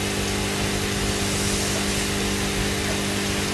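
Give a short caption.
Aquarium pump humming steadily, with a faint even hiss of air bubbling through the tank.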